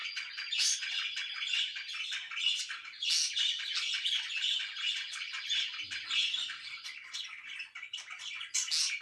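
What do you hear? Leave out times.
Pet budgerigars chattering and warbling continuously.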